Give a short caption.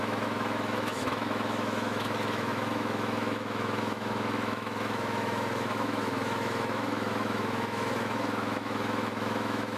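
Homemade tractor's small petrol engine running steadily while the hydraulic front-loader cylinders are worked.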